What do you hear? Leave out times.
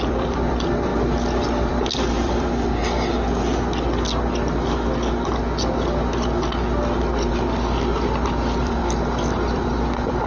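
Close-up eating sounds of a person chewing mouthfuls of rice and crispy fried milkfish, with scattered sharp crunches and mouth clicks over a steady low hum.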